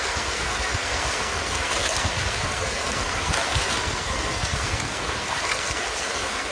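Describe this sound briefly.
A few sharp chops of a cleaver through peeled taro onto a wooden chopping block.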